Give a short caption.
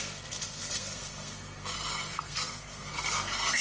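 Macaque calls.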